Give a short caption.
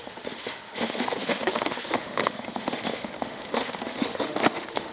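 Bicycle ride on pavement: a steady rushing noise with many irregular knocks and rattles from the bike and the handheld phone being jostled as it rolls.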